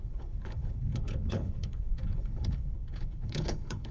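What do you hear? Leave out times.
Irregular small metallic clicks and rattles as a chrome stabilising rod is fitted and fastened into its mounting on the side of a camper trailer, over a low rumble.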